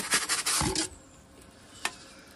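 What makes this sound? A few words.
pizza peel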